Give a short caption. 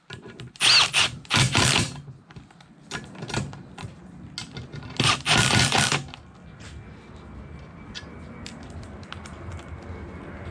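Cordless driver running screws into the bearing retainers of an aluminium ATV crankcase half, in several short bursts with small clicks of parts and tools between them.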